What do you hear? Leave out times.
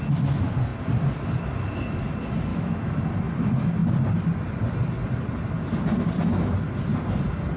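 Inside a London Underground Jubilee line 1996 Tube Stock train running at speed: a steady low rumble of wheels on rail.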